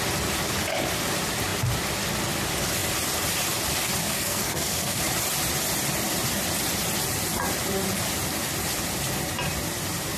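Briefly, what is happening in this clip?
Spice paste sizzling in hot oil in a metal karahi while a wooden spoon stirs it.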